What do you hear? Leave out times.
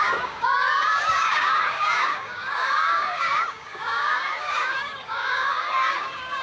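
A crowd of young children shouting and cheering, many high voices over one another, swelling and dipping in waves.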